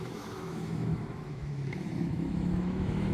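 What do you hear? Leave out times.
Quarter midget race car's single-cylinder Briggs & Stratton Animal engine lapping a small dirt oval.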